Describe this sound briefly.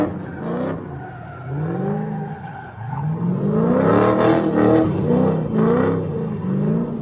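A drift car spinning donuts on asphalt: its engine revs rise and fall over and over as the throttle is worked, while the rear tyres screech and smoke.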